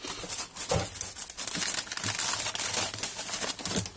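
Glossy paper wrapping crinkling and rustling with many quick crackles as hands pull at the band and the paper of a flyer-wrapped package.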